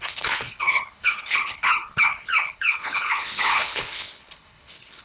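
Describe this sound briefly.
Pug puppies whimpering and yipping in short, high-pitched squeaks, in two bouts.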